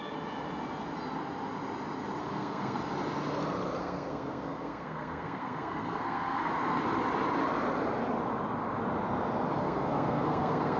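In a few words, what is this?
siren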